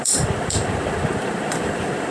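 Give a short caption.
Steady hum of a room fan.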